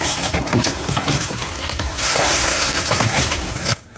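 Crunching and rustling of dry fallen leaves and grit under the wheels of a Makita battery-powered wheelbarrow being moved along a yard path, with scattered clicks and knocks. It cuts off abruptly near the end.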